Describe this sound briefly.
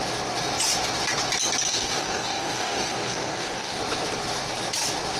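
Clicks and clatters of a spray can and a thin camo stencil being handled against a rifle lower receiver.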